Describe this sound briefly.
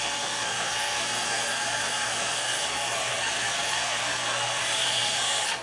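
Chef's Choice electric knife sharpener motor running, with a steel blade ground against the abrasive discs of the stage-3 polishing slot.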